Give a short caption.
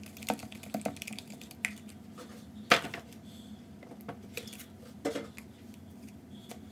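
Sticky blue glue slime being kneaded and stretched by hand on a plastic sheet as activator is worked in.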